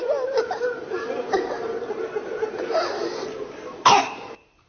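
A boy reciting a Shi'ite mourning lament into a microphone breaks down weeping, sobbing and wailing over a steady held note. A sharp, loud cry comes about four seconds in, then the sound cuts off abruptly.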